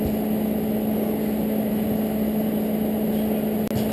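A steady hum with one constant low tone over a dull rumble. It drops out for an instant just before the end.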